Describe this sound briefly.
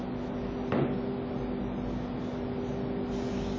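An automatic-tool-change CNC router cutting a sheet: its spindle and dust extraction run steadily with a constant hum.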